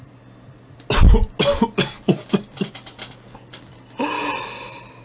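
A man bursts out laughing: one loud first burst about a second in, then a quick run of shorter laughs that fade away, followed by a breathy intake a little after four seconds.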